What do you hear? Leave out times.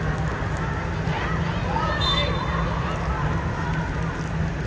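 Scattered distant shouts and calls from youth football players on the pitch, echoing in a large air-supported dome, over a steady low hum.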